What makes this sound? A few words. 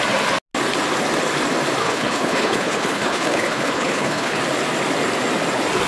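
stream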